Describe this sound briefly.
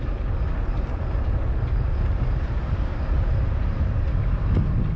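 Steady road and wind noise from a moving vehicle, a constant low rumble with hiss.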